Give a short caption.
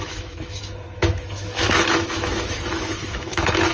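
Reformed gym chalk chunks crushed and crumbled by hand into a heap of chalk powder.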